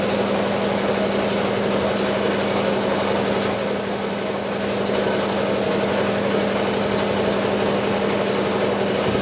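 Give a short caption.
A motor running steadily, giving a constant low hum.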